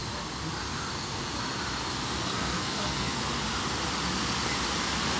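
Afghan kazan pressure cauldron letting off steam through its opened valve: a steady hiss that slowly grows louder as the pressure is released after cooking.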